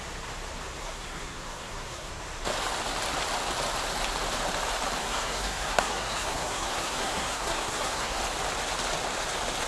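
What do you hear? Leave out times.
Fountain jets splashing into a garden pond.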